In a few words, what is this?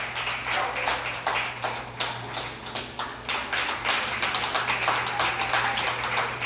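clapping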